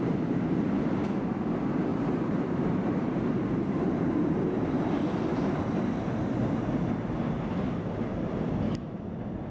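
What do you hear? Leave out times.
R68A subway train accelerating out of the station and rolling past.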